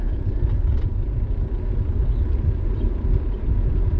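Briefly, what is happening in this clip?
Steady wind rumble on a bike-mounted GoPro's microphone, with bicycle tyres rolling over asphalt.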